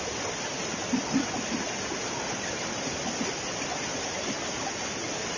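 Waterfall pouring into a plunge pool: a steady rushing hiss of falling water, with a few brief knocks about a second in.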